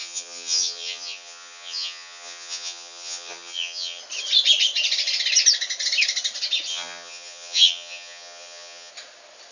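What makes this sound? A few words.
birds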